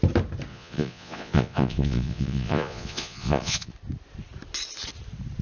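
Footsteps on old bare wooden floorboards, a knock about every half second, with gritty scuffs of debris underfoot near the middle and about a second before the end.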